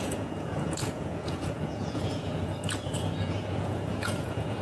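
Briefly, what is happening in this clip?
Close-up chewing of food, with sharp wet mouth clicks and smacks from lips and fingers being licked, over a low steady hum.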